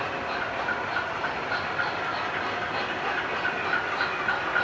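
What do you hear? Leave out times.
O gauge model train of MTH Premier ALCo PA diesels rolling along the track.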